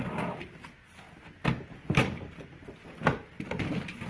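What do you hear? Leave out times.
A large box being opened and handled.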